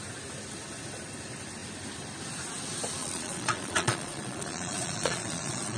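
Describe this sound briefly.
Vegetables sizzling in hot oil in a steel wok, with a steel ladle stirring and knocking sharply against the wok every so often.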